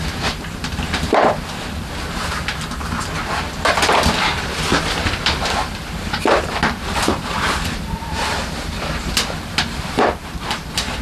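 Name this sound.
firewood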